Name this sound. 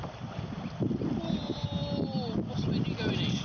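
boat motor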